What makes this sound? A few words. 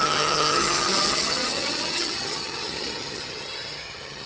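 RC jet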